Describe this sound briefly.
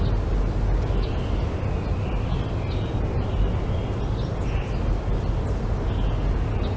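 Steady background hiss with scattered short, high bird chirps.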